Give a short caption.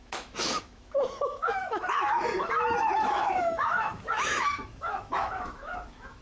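Small dog barking.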